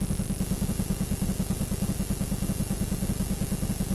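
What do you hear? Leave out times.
Steady low buzz with hiss from videotape playing a blank stretch, with a thin high whine over it.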